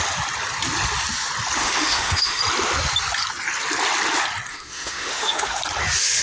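Small waves lapping and trickling against the reservoir shore, a steady watery wash with a few small clicks and a short louder hiss about six seconds in.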